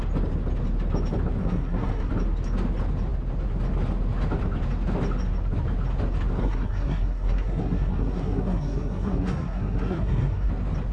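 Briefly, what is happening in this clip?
Road noise inside a moving vehicle: a steady low rumble with frequent rattles and knocks.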